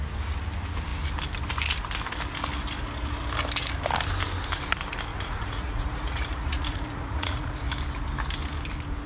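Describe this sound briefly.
Aerosol spray paint can (Loop Colors) hissing in many short bursts as paint is sprayed onto a wall, over a steady low rumble and a faint steady hum.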